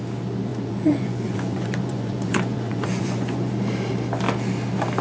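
A steady low hum runs throughout, with a few small clicks and taps as a baby handles and mouths a plastic lotion tube.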